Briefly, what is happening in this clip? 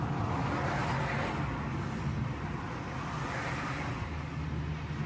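Steady low engine and road noise from inside a car driving through town traffic.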